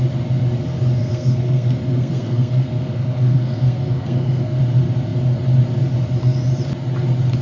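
Steady low machine hum with a faint higher tone above it, unchanging throughout.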